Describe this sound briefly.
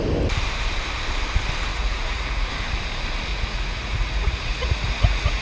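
Steady wash of ocean surf breaking on a sandy beach.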